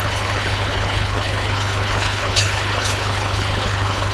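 International 574 tractor engine idling steadily. Two light metallic clinks come a little past halfway as the three-point hitch is worked on.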